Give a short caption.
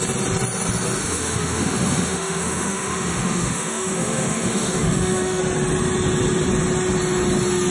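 Handheld corded power tool running steadily with a constant whine as it shaves a spinning foam dome, the motor-driven turntable running under it.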